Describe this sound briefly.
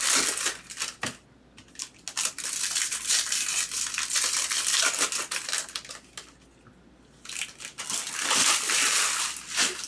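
Plastic foil wrappers of 2023 Bowman baseball card packs crinkling and rustling as the packs are handled and torn open. The sound comes in several bouts with short quiet pauses between them.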